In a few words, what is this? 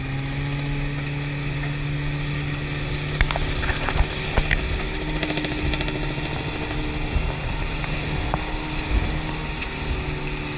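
outboard motor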